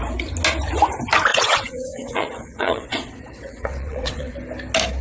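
Milk mixture for béchamel being stirred in a pot on the stove: irregular scrapes and light clinks of the utensil against the pot, with the liquid swishing.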